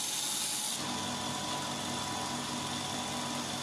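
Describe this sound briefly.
Compact belt grinder's electric motor (370 W, 3000 rpm) running steadily with a hum.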